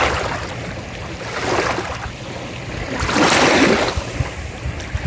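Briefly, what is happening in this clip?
Small waves lapping onto a sandy shore.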